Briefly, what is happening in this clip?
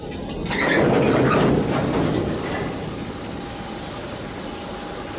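A CC 201 diesel-electric locomotive and its coal wagons moving slowly while shunting.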